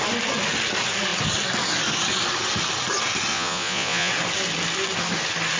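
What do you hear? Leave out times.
Chopped green chillies, garlic and spices frying and sizzling steadily in ghee in a steel wok, with a ladle stirring and a few light clicks of the ladle against the pan.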